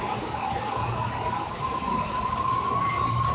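Steady rushing of floodwater flowing down a street, with a thin steady high tone running under it.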